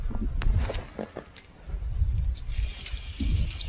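Low buffeting rumble on the microphone in two stretches, with a few scattered light clicks and rustles, while an angler plays a fish on a hard-bent rod.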